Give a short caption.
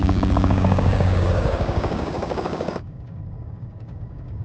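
Helicopter rotor chopping loudly in rapid, even beats.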